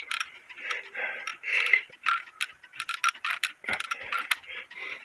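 Light, irregular metallic clicks and handling noise from an antique brass striking clock movement as its levers are handled.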